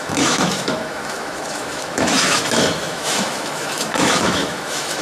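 Steel ladle scooping milky tea from a copper saucepan and pouring it back in a stream. There are three rounds about two seconds apart, each a knock of the ladle followed by a short splash, which froths and aerates the karak chai.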